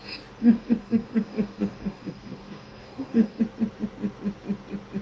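A woman's low, rhythmic laugh, short pulses about four or five a second, in two runs with a short break in the middle.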